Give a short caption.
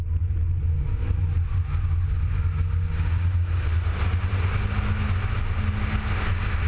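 Audi TT 225's turbocharged 1.8-litre four-cylinder engine running hard through an autocross course, its pitch rising and falling with the throttle.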